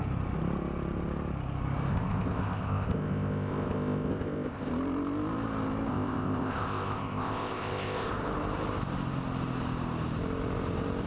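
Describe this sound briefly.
Dirt bike engine heard close up from the rider's helmet, revving up and easing off again and again as the throttle is worked along a dirt trail, its pitch climbing and dropping repeatedly. A steady rush of wind and riding noise runs underneath.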